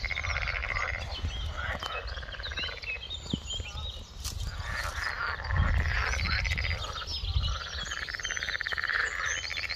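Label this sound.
frog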